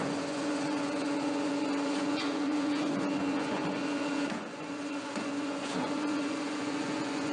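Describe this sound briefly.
Pak-Mor rear-loader garbage truck's engine and hydraulics running with a steady hum while its cart tipper lifts and empties a recycling cart, with scattered clanks and knocks from the cart and the falling recyclables.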